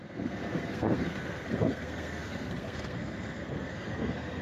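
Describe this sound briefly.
Motorcycle engine running at low speed on a rough dirt track, with a few brief knocks from the bumps.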